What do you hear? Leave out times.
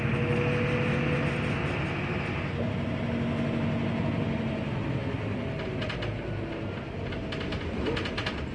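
Inside a 2001 MAN NL222 city bus under way: the rear diesel engine and drivetrain run over road rumble.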